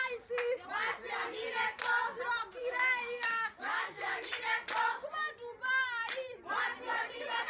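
Women singing and calling out with rhythmic handclaps, about two claps a second. A high, fast-wavering cry stands out about five and a half seconds in.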